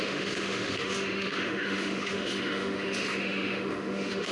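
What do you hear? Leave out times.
Crunching and chewing of crisp, cracker-like pretzel sticks: a run of small, irregular crackles.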